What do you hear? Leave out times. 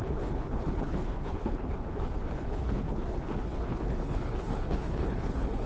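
Motorcycle cruising at a steady speed on an open road: engine running evenly under a loud, steady rush of wind on a helmet-mounted microphone.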